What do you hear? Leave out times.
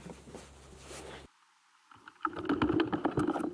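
A splash in lake water by the raft's bow, with droplets pattering down as it fades. After a short break, knocks and handling clatter on the raft deck over a steady low hum.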